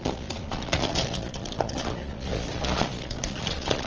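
Gift-wrapping paper crinkling and rustling in short, irregular bursts as hands pull and handle small wrapped gifts.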